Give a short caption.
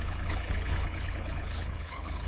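Diesel engine of a JCB 3DX backhoe loader running steadily while it digs and loads mud.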